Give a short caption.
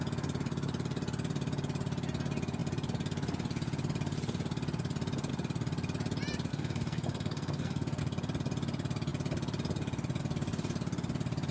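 Small engine of a motorized outrigger boat (bangka) running steadily at an even pitch while the boat is under way.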